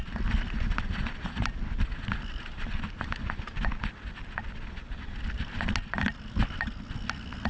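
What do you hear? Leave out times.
Mountain bike clattering over rough dirt singletrack: irregular sharp clicks and rattles from the bike as it jolts over bumps, over a steady low rumble of tyres on dirt.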